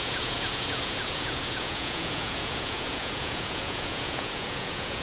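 Steady rush of creek water flowing fast under a bridge, with a bird giving a short run of faint chirps that ends about one and a half seconds in.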